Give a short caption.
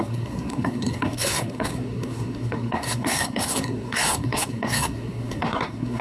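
Chef's knife knocking and scraping on a wooden cutting board: irregular sharp taps as it cuts, and several longer scrapes as the blade sweeps chopped tomato, onion and parsley across the board. A steady low hum runs underneath.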